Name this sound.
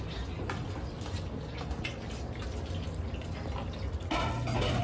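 cat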